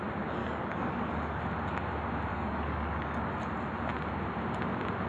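Steady outdoor background noise with a low hum, like distant road traffic, with no distinct events standing out.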